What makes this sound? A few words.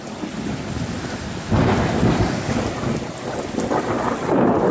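thunderstorm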